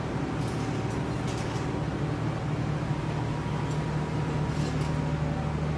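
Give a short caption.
Sago-pearl processing machinery running: a steady low hum and drone, with occasional faint clicks and rattles.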